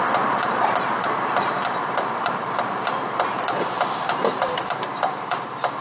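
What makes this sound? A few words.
turn signal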